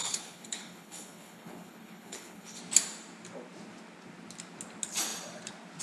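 Metallic clicks and clacks from a lever of a 1920s Union Switch & Signal railroad interlocking machine being worked: the thumb latch released and the lever slid over to its stop while the track switch moves. One sharp clack comes about two and a half seconds in, with a cluster of lighter clicks about four and a half seconds in.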